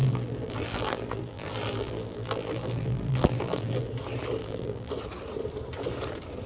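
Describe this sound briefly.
Hand-milking a cow.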